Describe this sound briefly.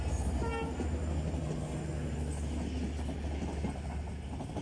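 EMD WDP4B diesel-electric locomotive running past with a low engine rumble.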